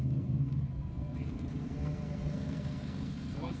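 Buick Grand National's turbocharged V6 idling steadily.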